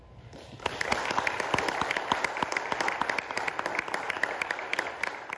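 An audience applauding, starting about half a second in and cut off abruptly near the end.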